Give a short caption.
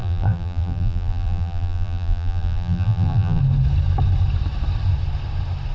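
A racing yacht under spinnaker.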